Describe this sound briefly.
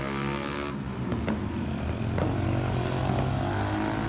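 Aerial fireworks bursting in quick, uneven bangs and crackles.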